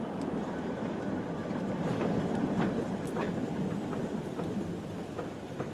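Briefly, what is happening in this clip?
Narrow-gauge train's wagons rolling past and pulling away, wheels clicking over the rail joints, the rumble fading as the train leaves.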